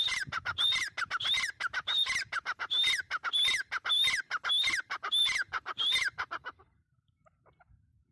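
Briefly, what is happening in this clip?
Grey francolin calling.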